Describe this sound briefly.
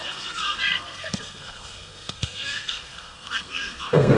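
Field-side sound at a football match: distant shouting voices from the pitch and stands.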